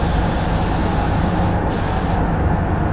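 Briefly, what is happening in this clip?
Compressed-air paint spray gun hissing steadily over the constant hum of the spray booth's fans.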